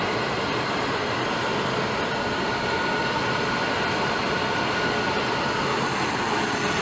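Steady jet-engine noise, an even rushing sound with a thin high whine over it.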